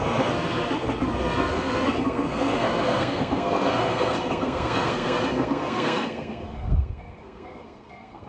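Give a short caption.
A JR Kyushu 813 series electric train passes close by over a level crossing with a rhythmic clatter of wheels, while the crossing's warning bell pulses steadily.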